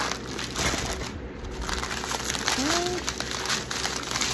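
Small plastic bags of diamond painting drills crinkling as a strip of them is handled and sorted, with an irregular, crackly rustle that eases off briefly about one and a half seconds in.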